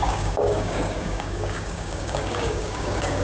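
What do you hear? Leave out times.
Wooden spoon stirring a thick prawn curry in a pot.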